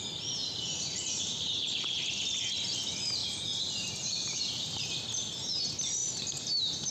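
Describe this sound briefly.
Forest birdsong: many small birds chirping and singing at once.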